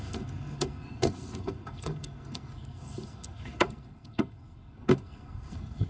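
Plastic clips of a car's windshield cowl panel snapping into place as the panel is pressed down by hand: several sharp clicks a second or more apart. A low hum fades out about halfway through.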